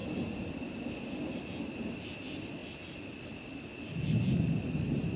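Thunder rolling in a low, continuous rumble that swells louder a little over three and a half seconds in.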